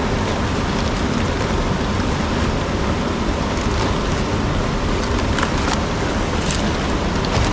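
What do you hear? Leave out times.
A steady rushing hiss with a few brief rustles and knocks from a woven plastic sack and plastic jar being handled.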